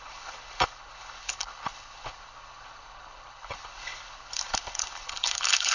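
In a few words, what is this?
card pack wrapper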